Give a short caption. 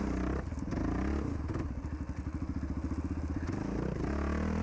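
Yamaha Raptor 700 quad's single-cylinder four-stroke engine running hard under race riding, its revs rising and falling over and over with throttle and gear changes.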